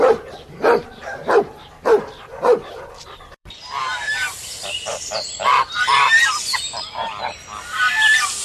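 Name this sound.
dog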